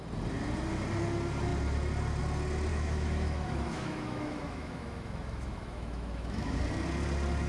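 Caterpillar GC25K forklift's propane-fuelled engine running as the forklift drives about, the engine speeding up and easing off twice.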